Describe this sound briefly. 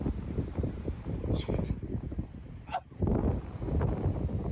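Wind buffeting a phone microphone, a steady low rumble throughout with faint indistinct voices.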